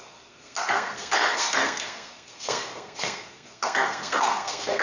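Table tennis rally: the ping-pong ball clicking off the paddles and the table, about two hits a second, starting just under a second in, each hit trailing off in a short echo.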